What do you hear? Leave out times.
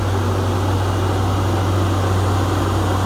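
Diesel skid steer and excavator running.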